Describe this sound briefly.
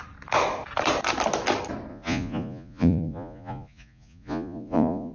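Skincare bottles and sheet-mask packets being set into a drawer organiser one by one: a string of light knocks and clicks, with rustling of plastic packaging.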